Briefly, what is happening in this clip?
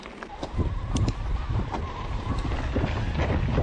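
A mountain bike riding a trail: wind noise on the microphone, tyres rumbling and the bike rattling.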